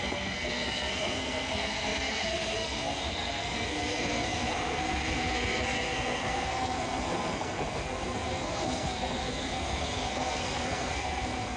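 Train running past at close range: a steady rumble of wheels on track, with a high whine over it.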